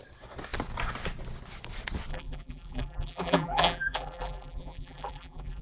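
Hotel room door being handled and opened: clicks and knocks of the latch and handle, with a short high whine near the middle.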